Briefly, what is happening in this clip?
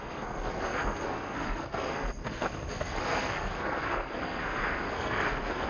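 Wind buffeting a mast-mounted camera's microphone and water rushing under a planing windsurf board, with a thin high whine held over most of it.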